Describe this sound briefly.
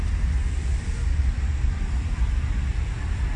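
Steady low rumble with a faint hiss over it, with no distinct events: the background noise of a large indoor atrium.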